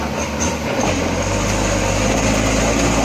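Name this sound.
truck engine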